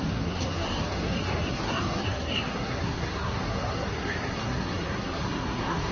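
Outdoor ambience: a run of short, high bird chirps about a half to two and a half seconds in, over a steady low hiss and hum.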